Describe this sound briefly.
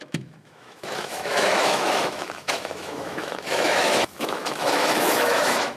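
A wooden 2x6 screed board dragged across loose dry concrete mix, scraping in several long strokes as the base is levelled.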